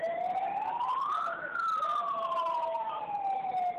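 A siren winding up to a high wail over about two seconds, then slowly winding down.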